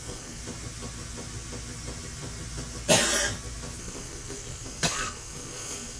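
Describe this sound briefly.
A man coughing.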